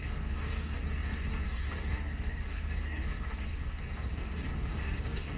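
Steady low rumble of a moving motor vehicle with road and wind noise, heard from inside the vehicle. A short, high beeping tone comes near the end.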